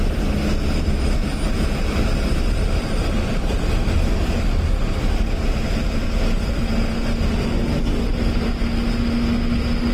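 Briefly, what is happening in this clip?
KSRTC ordinary bus's diesel engine and road noise heard from inside the driver's cabin, running steadily at highway speed with a deep rumble.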